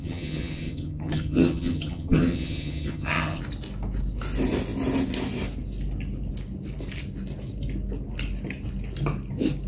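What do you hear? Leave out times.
People chewing noodles.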